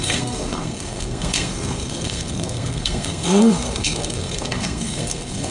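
Beef intestines and fried rice sizzling on a hot iron pan as they are stirred and scooped, with several sharp clicks of a metal spoon and chopsticks against the pan. A short pitched hum-like sound comes about three seconds in.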